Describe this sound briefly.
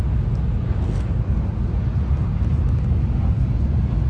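Steady low rumble of an N700A Shinkansen running, heard inside the passenger cabin, with a few faint clicks.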